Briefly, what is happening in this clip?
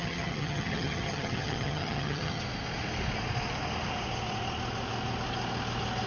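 Steady low rumble of road traffic and vehicle engines.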